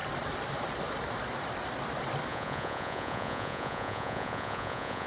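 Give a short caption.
Shallow stream flowing over rocks and pebbles: a steady rush of water.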